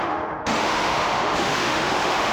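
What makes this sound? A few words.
gunshot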